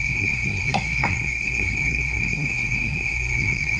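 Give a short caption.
Steady high chirring of crickets in the background, with a few light clicks and taps from hands handling wires and parts on a breadboard.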